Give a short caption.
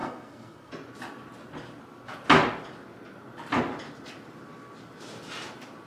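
Office storage cabinet being opened, rummaged in and shut: a series of separate knocks and bumps from its doors and the things handled inside.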